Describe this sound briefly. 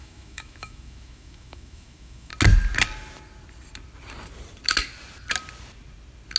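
Desk stapler being pressed again and again.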